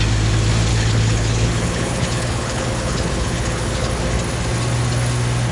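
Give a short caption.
1955 Ferguson TO35 tractor engine running steadily under load, driving a PTO snowblower that is throwing snow, with a steady rush of noise over the engine note.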